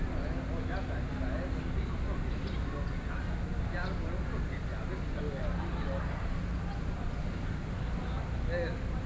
Ciaotou Sugar Refinery, Kaohsiung City - Under the tree
Rest in the park area, Sound from Transit Station, Hot weather